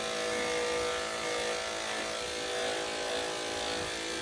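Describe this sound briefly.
Electric dog grooming clippers with a number 5 blade running with a steady hum, with a few light knocks.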